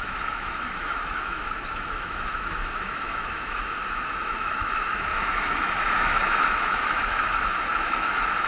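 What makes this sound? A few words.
river rapids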